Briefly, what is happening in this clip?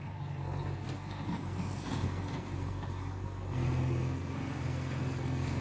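Diesel engine of a JCB backhoe loader running steadily.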